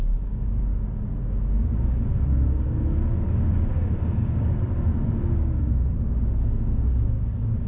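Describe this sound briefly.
City bus running, heard inside the cabin near the rear: a low steady rumble with a whine that rises and falls as the bus speeds up and slows.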